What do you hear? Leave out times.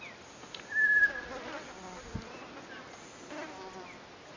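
Flies buzzing close around the microphone, their hum swelling and fading as they pass.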